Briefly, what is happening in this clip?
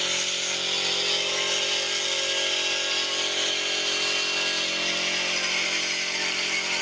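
Gravity-feed paint spray gun hissing with compressed air as it sprays paint, over a steady machine hum.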